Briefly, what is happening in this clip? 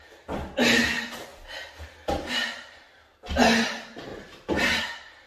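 A man's heavy, hard breathing from exertion during a dumbbell workout.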